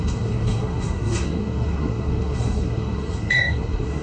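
Steady low hum of a window-type room air conditioner, with a few faint clicks and one brief high-pitched squeak about three seconds in.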